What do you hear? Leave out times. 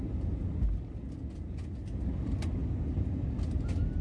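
Airbus A321neo's engines at takeoff thrust with runway rumble, heard inside the cabin: a loud, steady rumble.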